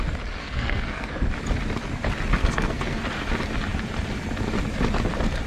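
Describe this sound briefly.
Mountain bike rolling over a rocky dirt trail: a steady rumble of tyres on dirt and stones, with frequent sharp clicks and knocks from the bike rattling over rocks.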